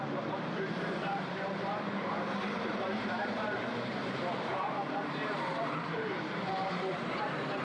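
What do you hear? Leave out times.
A pack of saloon stock cars racing, many engines revving at once over skidding tyres, as one continuous mix of engine and tyre noise.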